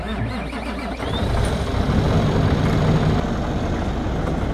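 Cummins ISX15 diesel engine running, getting louder about a second in, with a rising whine that levels off into a steady high tone. A sharp knock near the end is the loudest sound.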